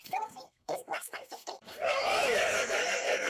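Short, choppy bursts of chopped-up voice, then a loud, harsh, distorted noise for about the last second and a half.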